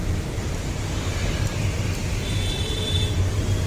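Steady low rumble of outdoor street background noise, with a brief faint high tone about two and a half seconds in.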